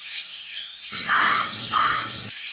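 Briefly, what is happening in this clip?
Outdoor nature ambience: a steady, pulsing chorus of insects with birds calling.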